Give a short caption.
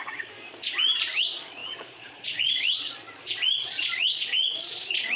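Prinia (prenjak) singing persistently: a rapid run of sharp, repeated chirps with short pauses.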